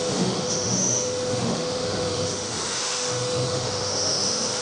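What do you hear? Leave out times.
Milwaukee M18 cordless backpack vacuum running on high, driving a Dyson soft-roller cleaner head, with a steady whine throughout. The rush of air swells and fades as the head is swept back and forth over a hard table top.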